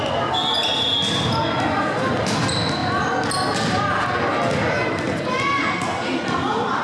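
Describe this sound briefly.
Indoor volleyball play: the ball struck by hands and hitting the hardwood gym floor in sharp smacks, with shouting voices of players and spectators echoing through the hall and a few short high squeaks.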